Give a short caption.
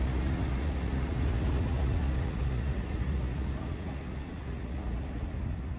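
A Class 37 diesel locomotive with its English Electric V12 engine passes with a ballast regulator coupled.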